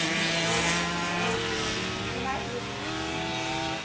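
Several small youth motorcycles running together in a grasstrack race, a steady layered engine sound that slowly shifts in pitch and eases off a little as the bikes move away.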